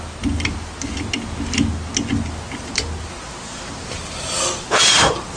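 Hand tap in a tap wrench being worked in a threaded hole in a mild-steel square bar, giving a run of small clicks and ticks as it turns and comes out; the owner says this bar taps badly, with the swarf gumming up the tap. Near the end comes a short, loud whoosh, then a smaller one.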